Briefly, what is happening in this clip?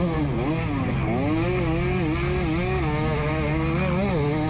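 2023 KTM 250 SX two-stroke motocross engine under hard riding, its pitch rising and falling again and again as the throttle is worked through the gears.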